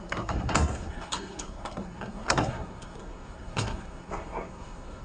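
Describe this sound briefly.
Dismantled riding lawn mower parts knocking and banging as they are handled in a pickup truck bed: a string of sharp knocks.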